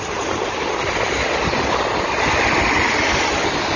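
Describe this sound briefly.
City street traffic: cars passing on a multi-lane road, a steady rush of tyre and engine noise.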